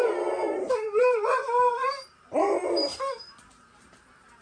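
Alaskan malamute howling: a long howl with a wavering pitch, then a second, shorter howl about two and a half seconds in.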